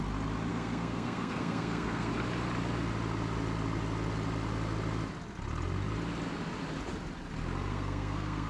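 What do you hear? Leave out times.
JCB 3DX backhoe loader's diesel engine running under load.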